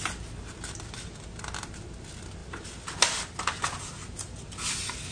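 A sheet of paper being handled, slid and folded in half: irregular rustling and crinkling, with a sharp crackle about three seconds in.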